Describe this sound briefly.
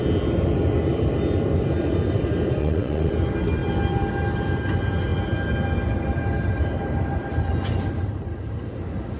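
NJ Transit push-pull passenger train of bi-level Multilevel coaches rolling past close by at the platform: a loud, steady rolling rumble of wheels on rail.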